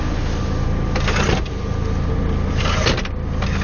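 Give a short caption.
2008 Iveco Stralis 500 truck's diesel engine idling steadily, heard from inside the cab. Four brief sharp clicks or knocks sound over the hum.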